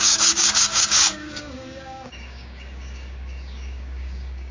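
Sandpaper rubbing back and forth over the epoxy barrier undercoat in quick, even strokes, about four a second, for a light sand before top-coating; the strokes stop about a second in. A faint low steady hum follows.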